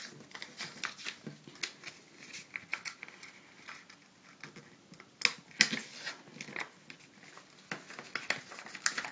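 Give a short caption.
A sheet of paper rustling and crinkling faintly in irregular small crackles as it is folded, creased and tucked by hand into an origami tank.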